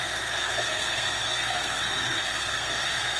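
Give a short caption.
Toilet tank refilling through a newly fitted universal fill valve after a flush: a steady hiss of running water with a faint high whistle.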